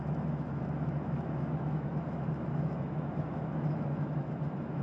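Airliner cabin noise at cruise altitude: a steady rush of airflow and engine noise with a constant low hum.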